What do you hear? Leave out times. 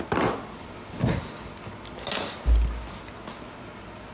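Handling noise from a smartphone being picked up and moved: a few separate knocks and rubs on the phone's microphone.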